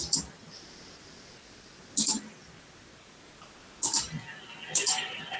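A few computer mouse clicks, some in quick pairs, over near silence.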